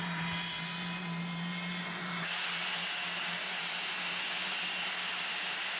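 English Electric Lightning's twin Rolls-Royce Avon turbojets running as the jet rolls slowly out of its shelter: a steady low tone under several high whistles. About a third of the way in, the separate whistles give way to a steadier, fuller rush.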